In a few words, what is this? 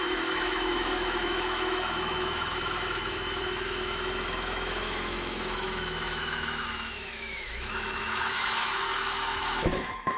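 cordless drill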